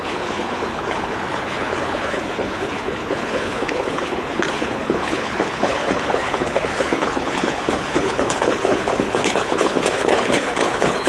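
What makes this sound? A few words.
horse hooves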